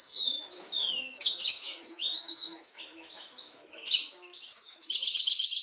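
Caged Himalayan goldfinch × canary mule singing: a string of quick whistled notes and falling slurs, ending in a fast, even trill in the last second.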